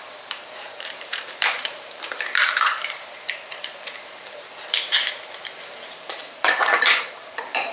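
Light clicks and taps of an eggshell being pulled apart over a small glass bowl, then a metal spoon clinking against the glass bowl a few times, with a brief ringing, about seven seconds in.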